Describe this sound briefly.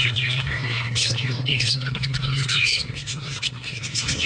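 Several budgerigars chattering and chirping continuously, a dense mix of warbling calls and short sharp notes.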